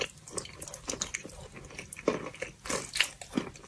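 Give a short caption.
Close-up chewing and biting of chalk: many small, crisp crunches in quick irregular succession.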